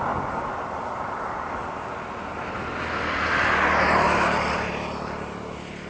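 A road vehicle passing by, its engine and tyre noise swelling to a peak about three and a half seconds in and then fading away.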